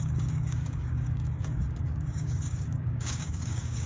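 Hands scraping soil and rustling dry fallen leaves while firming earth over a freshly planted bulb, with a few short crackles, over a steady low rumble.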